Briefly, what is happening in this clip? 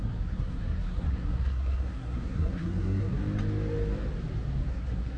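City street traffic.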